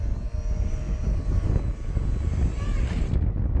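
FPV racing quadcopter's motors and propellers whining as it comes in low to land, under heavy wind rumble on the microphone. The high propeller hiss cuts off suddenly a little past three seconds in as the quad touches down and the motors stop.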